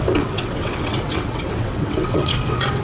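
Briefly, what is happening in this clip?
Close, quiet eating sounds of biryani eaten by hand: fingers squishing and mixing rice on steel plates and mouths chewing, heard as a scatter of small wet clicks and smacks.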